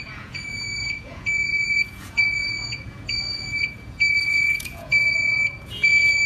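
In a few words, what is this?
motorcycle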